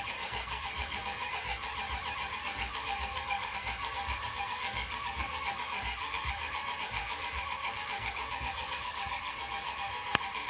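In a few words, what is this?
car starter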